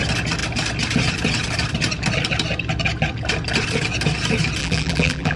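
Sweet and sour sauce being mixed in the kitchen right after red food colouring goes in: a steady noisy rush with rapid clicking, stopping suddenly right at the end.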